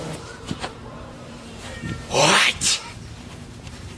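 A meow-like cry a little past halfway, its pitch bending up and down, followed at once by a brief second call.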